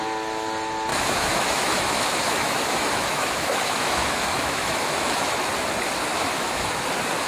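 Fast-flowing floodwater rushing, a steady dense roar of water that comes in abruptly about a second in. Before that, a held chord of steady tones sounds and cuts off.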